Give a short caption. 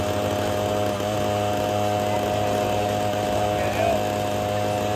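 Classic scooter's two-stroke engine running at steady revs, the pitch held almost flat throughout.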